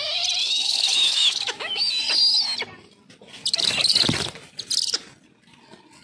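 Brahminy kites (red-backed sea eagles) giving thin, wavering, high-pitched squealing calls in two drawn-out phrases as they fight over food. About three and a half seconds in comes a loud rush of flapping wings, with a shorter burst a second later.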